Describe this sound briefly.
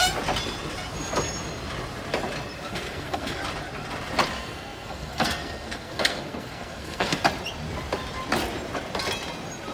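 Passenger coaches and a caboose rolling slowly past on jointed track: wheels clicking and clanking irregularly over the rail joints.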